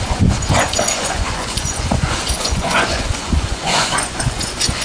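Several dogs moving about and pawing in snow: faint, scattered soft thumps and scuffs of paws, with no barking.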